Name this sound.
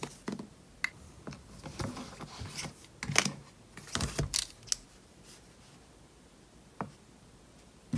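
book pages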